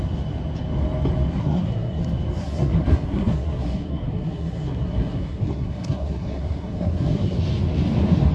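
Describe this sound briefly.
A train running with a steady low rumble.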